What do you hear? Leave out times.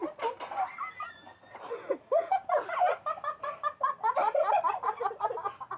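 Children laughing and giggling in short bursts.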